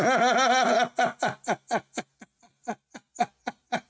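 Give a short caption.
A man laughing: a long wavering laugh.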